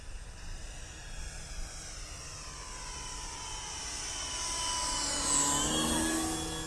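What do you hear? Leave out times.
Electric RC plane, an Avios Grand Tundra on a 6S battery with a 15x8 inch wooden propeller: the motor and propeller whine steadily in flight.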